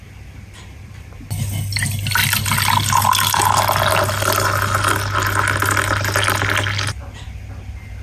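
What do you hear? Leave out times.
A thin stream of coffee pouring and splashing into a double-walled glass mug as it fills, over a low steady hum.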